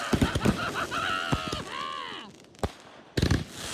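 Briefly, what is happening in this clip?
Consumer fireworks firing.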